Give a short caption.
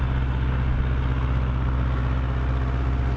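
Diesel tractor engines running steadily under load while pulling ploughs through the soil, the nearest a Zetor tractor.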